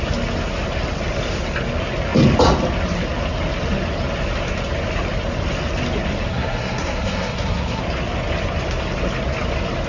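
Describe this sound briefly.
Starch-coated chicken thigh pieces deep-frying in a wok full of oil, a steady sizzling and bubbling over a low drone.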